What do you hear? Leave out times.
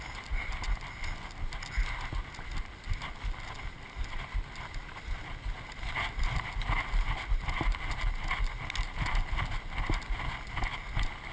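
Steady rustling and irregular soft knocks from a body-worn camera on someone walking up a dry dirt trail: footfalls and body movement carried straight to the microphone.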